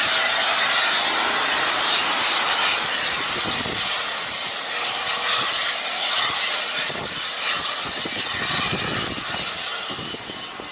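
Boeing 737 jet airliner's turbofan engines on final approach: a steady, loud jet rush that fades somewhat near the end. Uneven gusts of wind buffet the microphone throughout.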